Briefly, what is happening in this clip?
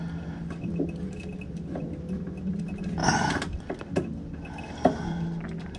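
Scattered small metallic clicks and clinks as wire spade connectors are worked onto the terminals of a refrigerator compressor's replacement overload relay and start capacitor, over a steady low hum.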